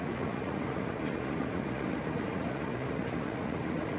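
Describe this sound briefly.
CC204 diesel-electric locomotive hauling a passenger train as it approaches and passes, with a steady rumble of engine and wheels.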